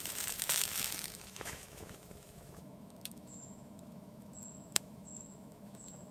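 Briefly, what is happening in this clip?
Trout frying in a cast-iron pan over a wood campfire: steady sizzling with sharp crackles and pops from the fire.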